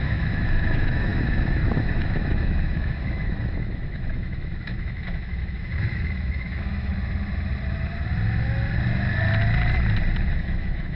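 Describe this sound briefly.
Motorcycle engine running steadily while riding a dirt farm lane.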